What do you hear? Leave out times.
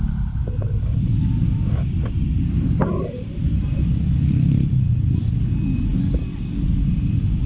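Steady low rumble of a car driving along a city street, heard from inside the car.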